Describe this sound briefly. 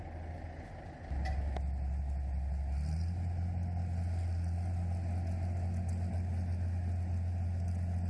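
Diesel engines running: the engine of an 8060 rice combine harvester as it drives down off a low-loader trailer, with a truck idling.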